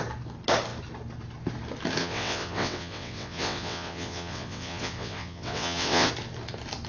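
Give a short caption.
A small cardboard cereal box is torn open.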